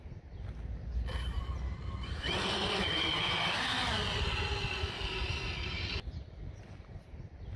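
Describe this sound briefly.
X-class FPV racing quadcopter's brushless motors and propellers running with a steady, many-pitched whine.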